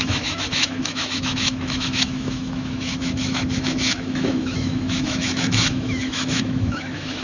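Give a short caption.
Nail buffer block rubbed rapidly back and forth over long artificial nails, a run of short scratchy strokes. A steady low hum runs underneath.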